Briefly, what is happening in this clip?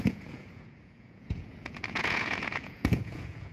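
Aerial fireworks shells bursting overhead.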